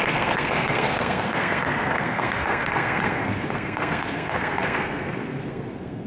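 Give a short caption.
Arena crowd applauding a won point.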